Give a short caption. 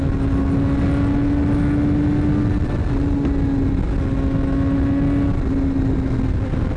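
BMW S1000R inline-four engine running at highway cruising speed under heavy wind and road rush.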